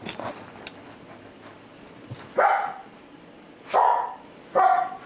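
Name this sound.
dog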